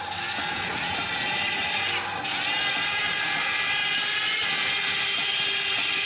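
Whine of a toy RC excavator's small electric motors and gearing running steadily, the pitch shifting slightly as it works.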